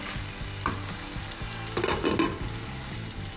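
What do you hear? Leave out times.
Chicken sizzling in a pot on the stove.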